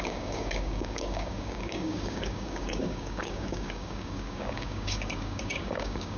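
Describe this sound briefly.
Close-miked chewing of a shawarma wrapped in lavash: irregular wet mouth clicks and smacks, scattered over a low hum.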